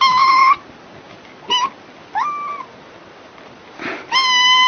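A kitten meowing: three short, high meows in the first three seconds, then a longer, steady meow starting about four seconds in.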